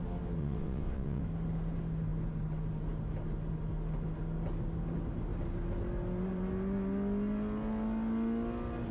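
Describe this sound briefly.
Honda Civic's B-series VTEC four-cylinder heard from inside the cabin under hard track driving, revs climbing slowly in the gears.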